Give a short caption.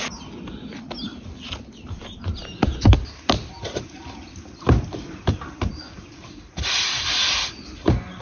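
Hands working dough on a floured wooden board: irregular knocks and thumps as the dough is pressed and slapped against the board.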